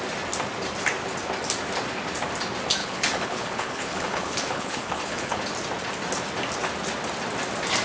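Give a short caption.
Steady rain patter: an even hiss with many scattered sharp drop ticks at irregular moments.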